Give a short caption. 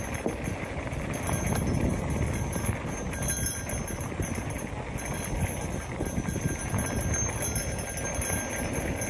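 Mountain bike rolling fast over a dirt singletrack: tyre noise on dirt and the bike rattling and clicking over bumps, with wind rushing over the microphone.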